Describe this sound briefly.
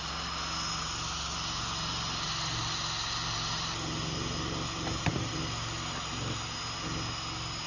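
Handheld power tool running steadily with a small abrasive attachment, stripping old sealant off the wooden frames.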